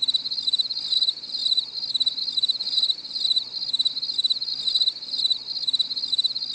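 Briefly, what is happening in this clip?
Crickets chirping in a steady, repeating pulse.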